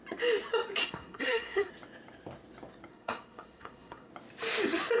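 Two men laughing: a few short bursts of chuckling, then a quieter lull broken by a single click, and a loud breathy burst of laughter near the end.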